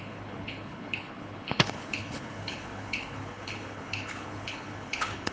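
Robbins & Myers electric desk fan running: a steady low motor hum with a rapid, regular ticking several times a second. A sharp click sounds just under two seconds in, and a few more come a little past five seconds.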